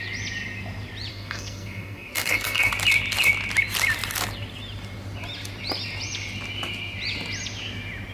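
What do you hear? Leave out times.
Small birds chirping and twittering almost without pause over a steady low hum.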